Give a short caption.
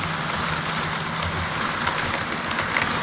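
HO-scale model trains running on Kato Unitrack: a steady rolling rattle of small wheels over the rails and rail joints, with a dense run of clicks.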